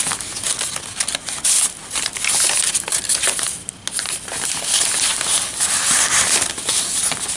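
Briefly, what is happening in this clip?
Paper rustling and crinkling as the pages and paper pockets of a handmade junk journal are turned and handled. The rustling comes and goes irregularly.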